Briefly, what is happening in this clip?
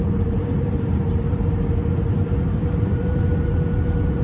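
Cabin noise inside an Airbus A319 descending on approach: a loud, steady rumble of engines and rushing air, with a steady engine hum that wavers slightly in pitch.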